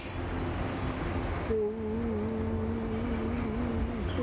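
Freight train of autorack cars rolling past close by: a steady rumble. From about two seconds in, a steady droning tone that wavers slightly in pitch joins it and breaks off briefly near the end.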